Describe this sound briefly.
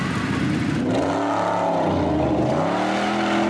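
Lifted mud trucks' big engines revving hard, the note rising and falling again and again as the trucks are driven through mud.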